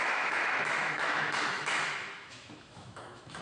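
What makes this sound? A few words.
table tennis ball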